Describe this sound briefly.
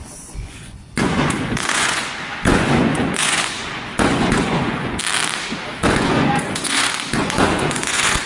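Fireworks going off: a fast, irregular string of bangs and crackling bursts.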